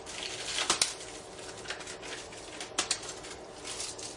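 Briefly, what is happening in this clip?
Plastic packaging rustling and crinkling, with scattered light knocks and clicks as groceries and candy are handled and put away.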